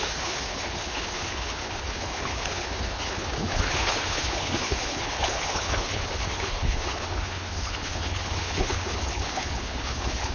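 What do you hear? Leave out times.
Shallow creek running over a gravel bed, a steady rush of water.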